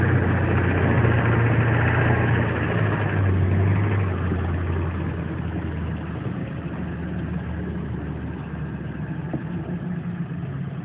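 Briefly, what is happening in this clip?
A vehicle engine runs steadily as it hauls a trailer carrying a backhoe.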